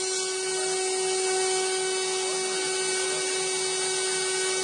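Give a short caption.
CNC router spindle running at speed while its tapered carving bit cuts a wooden furniture leg. A steady whine sits over the hiss of the cut, unchanged throughout.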